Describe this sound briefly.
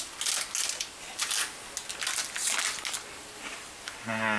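Packaging being handled.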